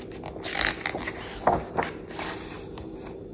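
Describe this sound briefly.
A picture book's page being turned by hand: paper rustling and sliding.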